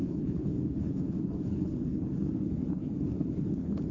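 Steady cabin noise of a Boeing 767-300ER airliner climbing out after takeoff: the deep, even rumble of its twin jet engines and airflow heard from a window seat.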